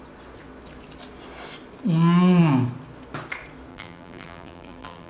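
A man chewing a mouthful of curried boiled egg: one long appreciative hum with a rise and fall in pitch about one and a half seconds in, followed by short wet clicks of lips and mouth as he eats.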